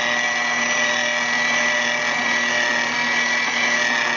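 Electric hand mixer running at a steady speed, its beaters whisking egg yolks and powdered sugar in a bowl, with a steady motor whine.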